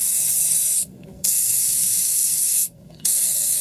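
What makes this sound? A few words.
aerosol spray can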